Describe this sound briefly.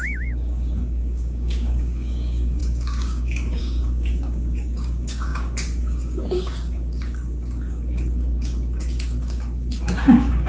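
Small clicks and taps of hands, chicken pieces and dishes at a table during a meal.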